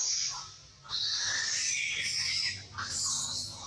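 Long-tailed macaques screaming during a fight, in three long, shrill bursts with short breaks between.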